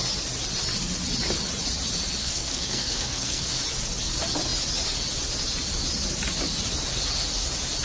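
Steady, high-pitched shrilling of insects in the open field, with a low rumble underneath and a few faint soft knocks.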